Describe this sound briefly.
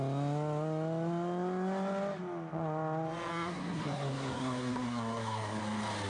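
Rally car engine driven hard, its pitch climbing under acceleration and falling back again and again as the driver works through the gears and lifts for corners.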